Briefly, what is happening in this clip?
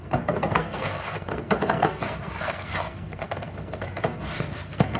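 Scissors cutting through a stiff sheet of aluminium oxide abrasive paper, with the paper crackling and rustling as it is handled and smoothed down, in irregular bursts of snips and scrapes over a steady low hum.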